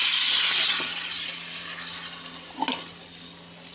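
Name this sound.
frying potatoes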